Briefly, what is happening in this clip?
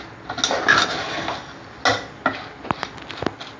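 Steel spoon stirring a sticky mixture of fried dal and boondi in jaggery syrup inside an aluminium pot. It scrapes and knocks against the pot in irregular clicks.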